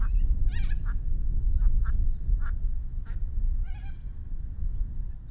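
Ducks quacking: a string of short calls, about ten over six seconds, over a steady low rumble.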